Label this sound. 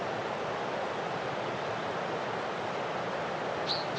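northern cardinal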